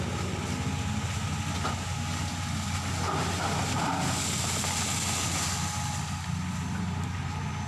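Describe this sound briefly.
Diesel engine of a Hitachi hydraulic excavator running steadily with a low hum.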